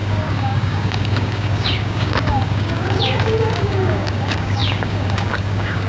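A bird gives a short, high chirp that falls in pitch, repeated about every one and a half seconds, faint over a steady low hum. A sharp click stands out about two seconds in.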